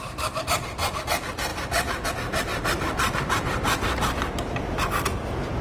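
Magic Saw hand saw's rod blade cutting a curve through a bamboo pole: quick, even back-and-forth strokes, about five a second, with a rasping scrape, stopping shortly before the end.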